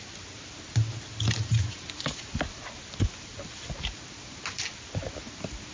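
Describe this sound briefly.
Scattered light clicks and knocks of toiletries being taken out and handled at a bathroom sink.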